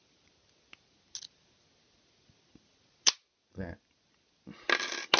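Small metal lock-picking tools clicking faintly in the keyway of a Yale padlock. A single sharp metallic click comes about three seconds in, then near the end a short spell of dense metallic clinking and rattling as the brass padlock is handled.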